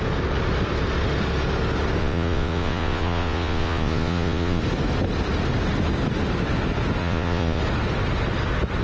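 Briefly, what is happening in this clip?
Go-kart engine running hard on track, a steady loud drone whose pitch shifts as the kart speeds up and slows, with wind rushing over the microphone.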